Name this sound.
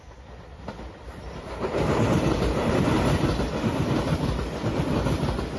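train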